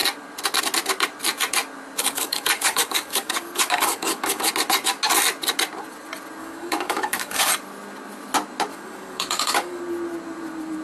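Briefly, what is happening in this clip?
A metal spoon stirring and scraping dry, loose soil in a metal saucepan, in quick runs of rapid scrapes against the pan with short pauses and a few single taps in between. The soil sample is being dried over the heat.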